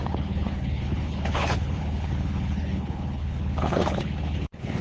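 Small boat engine idling steadily with a low, even firing hum, and two brief splash-like rushes of noise from the water. It cuts off suddenly near the end.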